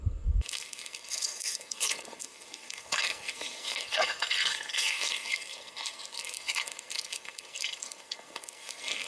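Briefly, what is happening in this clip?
Packaging being crinkled and handled, an irregular crackling with many sharp clicks.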